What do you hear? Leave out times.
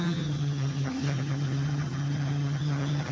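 Radio-controlled aircraft's motor and propeller buzzing steadily, heard from on board.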